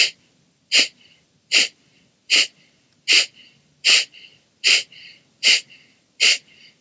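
Kapalabhati breathing: about ten sharp, forceful exhales through the nose at a steady pace of a little over one a second, with a faint short inhale between each.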